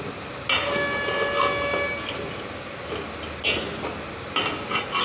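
Metal spoon stirring curry in an aluminium pot, knocking and scraping against the metal. The first knock, about half a second in, leaves the pot ringing for over a second, and a run of sharper clacks comes near the end, over a faint steady sizzle from the pot.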